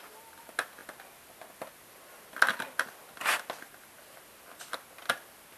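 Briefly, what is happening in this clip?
LEGO plastic pieces being handled and pressed into place.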